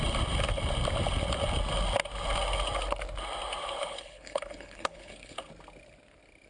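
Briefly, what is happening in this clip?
Mountain bike riding down a rough, stony forest trail: steady wind rush on the microphone with the rattle and scrape of the bike and tyres over stones and leaves.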